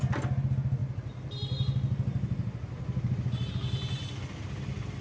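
An engine idling with a rapid, pulsing low throb. Two short higher-pitched hisses come about one and three seconds in.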